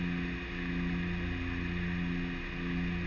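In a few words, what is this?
turboprop aircraft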